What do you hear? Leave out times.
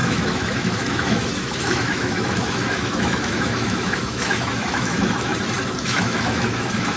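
Water running steadily from a bathtub tap as a wet dog is washed, a constant rushing with a few brief knocks or splashes along the way.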